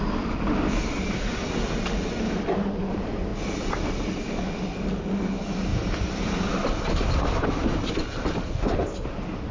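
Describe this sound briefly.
Mountain bike ridden fast on a dirt singletrack trail: tyres rolling on dirt under a constant rushing noise, with the frame and parts rattling and knocking over bumps and roots throughout.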